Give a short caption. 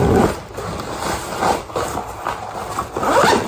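Handling noises from a fishing backpack being packed with tackle: rustling and soft knocks and bumps at irregular intervals.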